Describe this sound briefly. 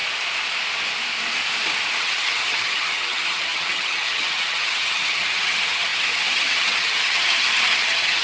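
HO scale model steam switcher and its cars running along the layout track.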